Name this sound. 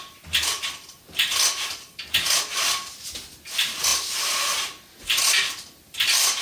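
roller blind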